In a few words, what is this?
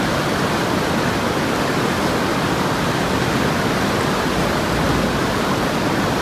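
stream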